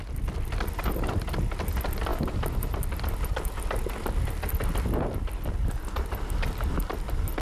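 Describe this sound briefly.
Electric mountain bike rattling and knocking as it rolls down stone-paved steps and cobbles. Rapid irregular clatter over a steady low rumble.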